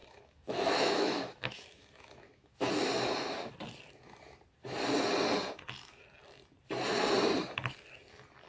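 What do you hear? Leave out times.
A person blowing up a balloon by mouth.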